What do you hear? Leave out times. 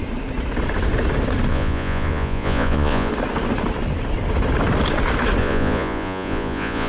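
Wind buffeting the microphone over the rumble and rattle of a downhill mountain bike riding fast over a rough dirt and rock trail, with a few sharp knocks from impacts.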